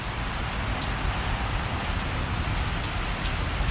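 Steady rain falling on and around an awning, an even hiss with a low rumble underneath.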